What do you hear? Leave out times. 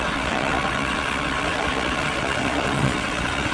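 Heavy truck's diesel engine running low and steady.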